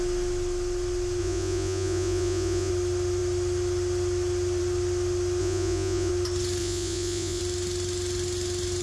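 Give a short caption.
Tormach PCNC 440 spindle spinning up and running a facing tool over brass.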